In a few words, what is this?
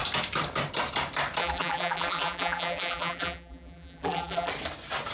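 spoon beating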